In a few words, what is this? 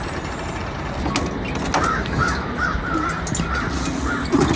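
crow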